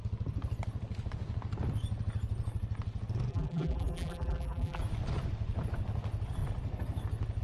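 Dirt bike engine running at low revs with an even, rapid putt as the bike rolls slowly along a trail, with a few sharp clicks scattered through.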